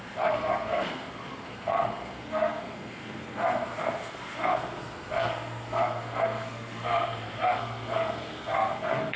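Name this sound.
dog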